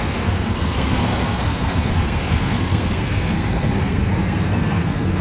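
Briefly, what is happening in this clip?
Road traffic passing steadily on a wet road: lorries, a bus and cars, a constant wash of tyre noise over low engine rumble.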